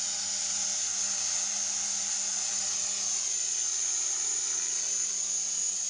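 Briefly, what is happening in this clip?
Align T-Rex 500 Pro DFC electric radio-controlled helicopter in flight: a steady high-pitched whine from its motor and spinning rotor, the pitch rising and falling as it manoeuvres.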